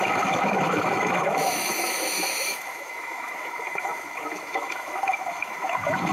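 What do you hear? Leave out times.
Scuba diver breathing through a regulator underwater.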